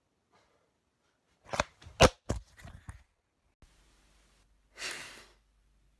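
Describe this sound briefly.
A quick run of sharp thumps and rubbing from a phone knocked against bare skin right at its microphone. A little later comes a single short breathy exhale, like a sigh, over a faint low hum.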